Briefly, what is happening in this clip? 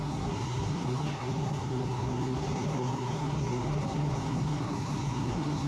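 Eight-head paper core polishing and grinding machine running steadily, its motors and grinding heads giving a continuous hum over a hiss.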